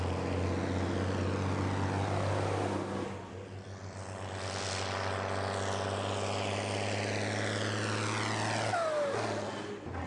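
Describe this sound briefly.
Diesel engines of Mercedes-Benz MB trac tractors and a Unimog driving past one after another, a steady engine drone.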